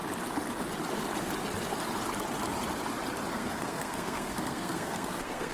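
Shallow mountain creek rushing over rocks: a steady wash of running water.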